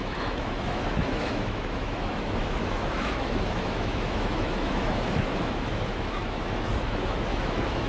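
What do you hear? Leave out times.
Sea surf washing steadily, a loud even rush of breaking water.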